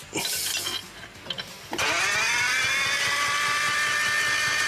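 Detroit Diesel engine of a Champion motor grader starting abruptly about two seconds in, its pitch climbing quickly and then settling into a steady run. Before it fires there are faint clinks of tools on metal.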